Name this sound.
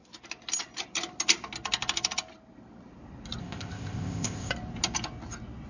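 trailer coupler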